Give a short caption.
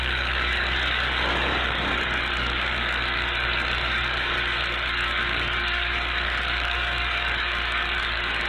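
Multiplex Funcopter's electric motor and rotor running steadily in flight, heard from on board the helicopter as a loud, even hiss with a faint hum under it.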